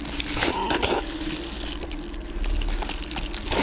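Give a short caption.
Close-up eating sounds: biting, tearing and chewing braised pork on the bone, with irregular wet, sticky smacks and crunches. Plastic gloves crinkle as the hands pull the meat apart.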